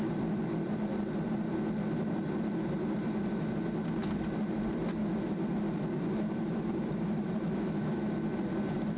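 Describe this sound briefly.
A Boeing 737-200's Pratt & Whitney JT8D jet engines at low taxi power, heard from inside the cabin over the wing: a loud, steady rumble with a thin, steady whine above it.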